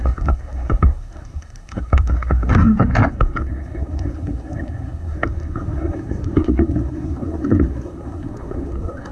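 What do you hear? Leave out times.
Underwater sound picked up by a camera mounted on an oleopneumatic speargun.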